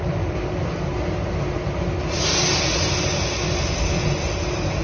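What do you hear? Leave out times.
A SEPTA Broad Street Line subway train standing at a platform, heard from the front cab.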